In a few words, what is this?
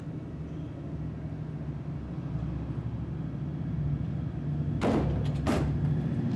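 machine hum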